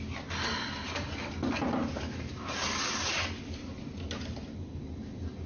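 Small handling noises of painting supplies on a work table: a few faint clicks, a short knock about one and a half seconds in and a brief hiss around two and a half seconds in, over a low steady room hum.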